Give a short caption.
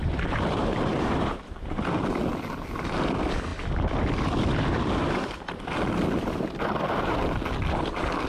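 Skis carving down a snowy piste.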